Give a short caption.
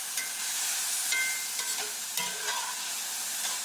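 Mushrooms and onions sizzling in a cast-iron skillet.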